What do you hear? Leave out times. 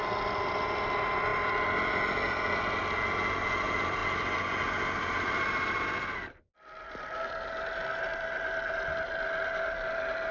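A 1/10-scale Boom Racing BRX02 RC crawler truck running with a steady whine that drifts slowly in pitch.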